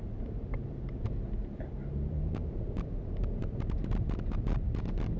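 Vehicle driving slowly over a rough dirt track: a steady low engine and road rumble, with the engine note rising a little in pitch partway through. Clicks and rattles from the tyres and body on stones come sparse at first and grow dense in the second half.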